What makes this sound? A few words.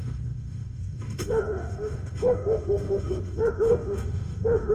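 dog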